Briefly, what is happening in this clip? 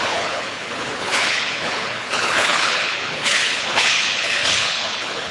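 Roller hockey play in a large, echoing rink: about six sharp cracks of sticks and puck striking the floor and boards, each ringing out in the hall, over a steady hiss of play.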